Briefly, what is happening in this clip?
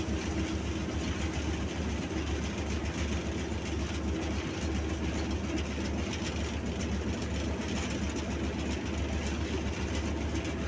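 PHA-20 locomotive running, heard inside its cab: a steady engine drone and hum with wheel and rail noise.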